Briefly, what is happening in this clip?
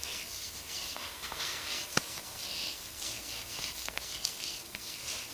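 Chalk writing on a blackboard: faint, intermittent scratching strokes.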